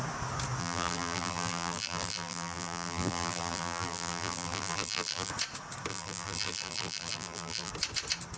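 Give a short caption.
Hand ratchet with a 13 mm socket clicking in short quick runs as it backs off the battery-cable nut on a vehicle starter, with scattered light metal taps and clinks of the tools.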